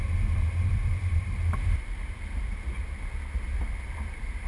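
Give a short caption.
A boat on a river: a low, steady rumble with wind buffeting the microphone.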